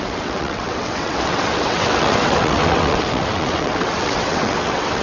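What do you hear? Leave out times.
Soft ocean waves washing onto a beach.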